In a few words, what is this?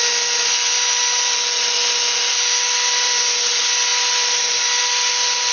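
power drill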